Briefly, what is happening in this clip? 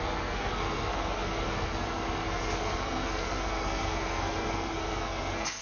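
Heavy diesel engines of a truck-mounted concrete pump and a ready-mix mixer truck running steadily during a concrete pour, with a constant hum.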